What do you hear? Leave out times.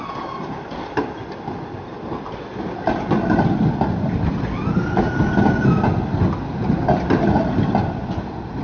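Tatra KT8D5 articulated tram rolling through a curved junction: wheels clacking over the rail crossings and points, with held high squeals from the wheels on the curve.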